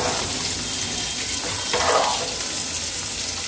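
Rice boiling in a metal pot, bubbling steadily while a steel spoon stirs it, with two brief scrapes of the spoon against the pot, about a third of half a second in and about one and a half seconds in. The rice is being parboiled, nearly cooked, before draining.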